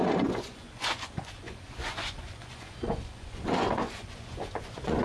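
Steel mower deck being shoved by hand across concrete in short pushes, scraping in separate bursts: a loud scrape at the start, then shorter ones every second or so.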